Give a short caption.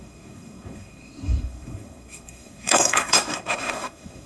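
Pink slime being poked, pressed flat and pulled up off a wooden surface by hand, making irregular small sticky clicks and pops.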